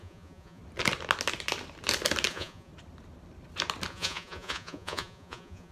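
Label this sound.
plastic bag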